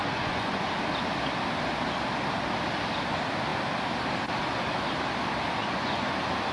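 Steady rushing noise of the flooded Skunk River's fast current, an even hiss that holds the same level throughout.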